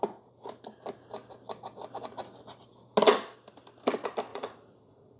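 Black plastic cone brew basket of a Farberware dual-brew coffee maker being handled in its holder: a run of light plastic clicks and scrapes, one louder knock about three seconds in, and a quick rattle of clicks just after four seconds.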